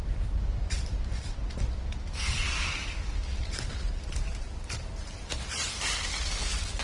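Outdoor background noise: a steady low rumble, with rustling that swells about two and a half seconds in and again near the end.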